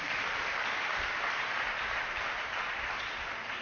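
Audience applause: a steady wash of hand clapping that sets in at once and slowly fades.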